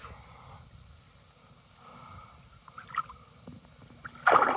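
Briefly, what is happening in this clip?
Shallow muddy water splashing and sloshing in several irregular bursts as a bamboo polo fish trap is worked in the water and hands grope around it for fish, with quieter gaps between.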